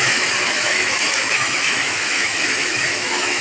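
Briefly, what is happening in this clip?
A steady hiss of background noise, with a few brief louder rustles.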